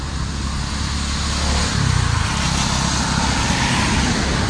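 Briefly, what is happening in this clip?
Road traffic.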